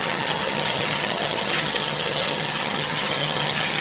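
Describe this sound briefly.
BEMO narrow-gauge model trains running on the layout's track: a steady hissing rattle of small wheels on rails with faint clicks.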